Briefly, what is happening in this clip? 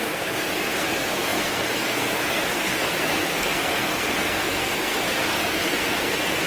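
Heavy rain pouring onto a garden fish pond and the surrounding plants, a steady, unbroken hiss of drops splashing on water.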